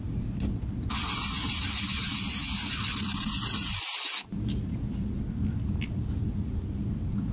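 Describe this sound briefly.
A few sharp clicks of hobby side cutters snipping moulded detail off a small plastic model panel.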